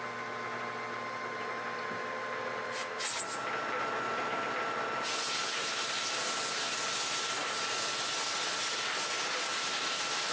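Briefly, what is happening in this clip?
Vertical milling machine's spindle running steadily with a small drill in the chuck, drilling blind holes in aluminum soft jaws.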